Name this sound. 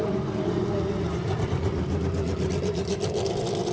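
race car engine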